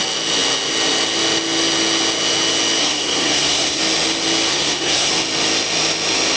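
Power tools boring 14 mm diamond core bits into red brick: a steady, loud motor whine over a gritty grinding noise, without a break.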